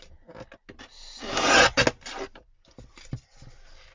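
Kraft card being slid and rubbed across a plastic paper trimmer board, with a loud rasping scrape for about a second near the middle. Sharp clicks follow just after it, with light rustles and taps either side.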